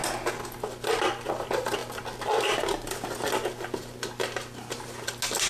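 Small metallic clicks and clinks of pliers turning a nut and washer off the sound jack on a projector's side cover, a few scattered taps with a quicker cluster near the end.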